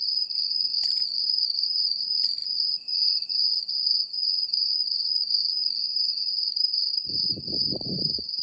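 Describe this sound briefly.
Crickets chirping in a steady, high, pulsing trill.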